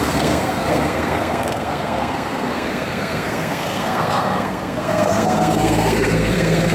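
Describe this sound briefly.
Road traffic: motor vehicles running steadily past.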